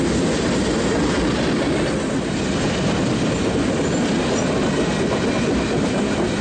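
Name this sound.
train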